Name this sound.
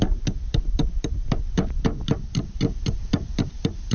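knife on antler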